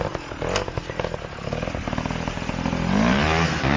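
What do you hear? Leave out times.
Trials motorcycle engine blipping and revving as the bike picks its way over rough ground, the revs rising and falling again and again.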